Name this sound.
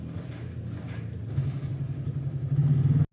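vehicle engine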